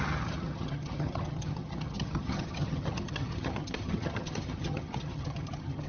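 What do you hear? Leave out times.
Hoofbeats of a horse cantering on soft dirt arena footing under a rider, a continuing run of dull thuds.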